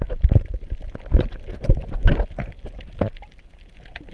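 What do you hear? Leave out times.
Water heard from a camera underwater: a steady watery wash with scattered pops and bubbles.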